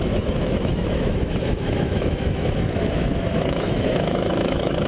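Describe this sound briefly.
Sodi RT8 go-kart engine, heard on board, with its revs repeatedly climbing and dropping as the kart accelerates and brakes through the corners.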